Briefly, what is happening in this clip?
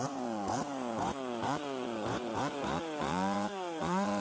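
Husqvarna 44 two-stroke chainsaw idling.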